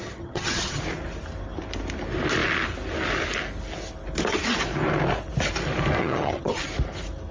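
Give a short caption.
Cornstarch powder squeezed and crumbled in a bare hand.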